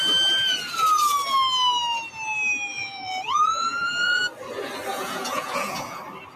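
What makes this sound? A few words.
police siren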